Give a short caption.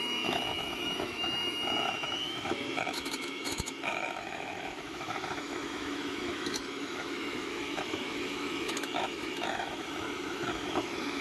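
Electric hand mixer running steadily, its beaters shredding cooked chicken thighs in a pressure cooker's inner pot. A steady motor whine, with frequent irregular clicks and knocks of the beaters against the pot.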